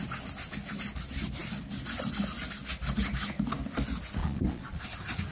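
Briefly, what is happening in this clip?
Cotton cloth rubbing shoe polish into a leather shoe, a soft continuous scratchy rubbing in uneven strokes.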